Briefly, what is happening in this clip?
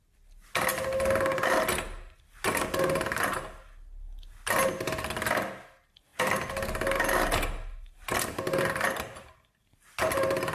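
Hand-cranked pasta machine being cranked, its steel gears and rollers clattering as a sheet of polymer clay is fed through.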